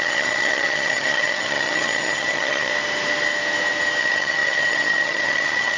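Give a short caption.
Steady drone of chemical plant machinery, with motors, pumps and fans running, and a constant high-pitched whine over it.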